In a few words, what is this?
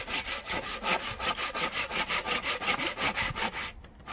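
hand saw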